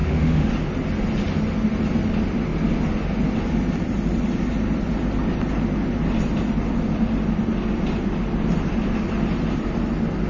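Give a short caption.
Interior sound of a LiAZ 5292 city bus driving.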